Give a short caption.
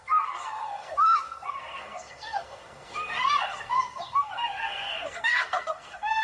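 Young girls' high-pitched squeals and shrieks, many short rising-and-falling cries in quick succession.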